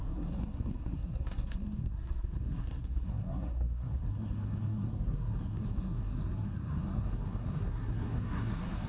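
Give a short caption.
Engine and road noise of a classic Chevrolet Camaro heard from inside its cabin.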